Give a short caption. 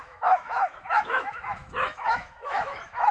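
Boar-hunting dogs barking and yelping, many barks overlapping.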